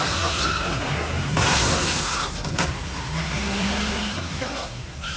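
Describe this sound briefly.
A man wails and yells in panic, his voice rising and falling without clear words, as a car spins and skids around him with tyre squeals and loud rushing swooshes.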